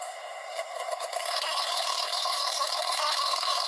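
Round hand file rasping back and forth in quick strokes, cutting a groove into the plastic top rail of a Zoraki HP-01 air pistol. It starts faint and becomes steady and louder about one and a half seconds in.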